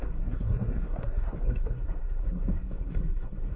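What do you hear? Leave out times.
Inside a truck's cab on a rough dirt road: a steady low rumble of the engine and tyres with road noise.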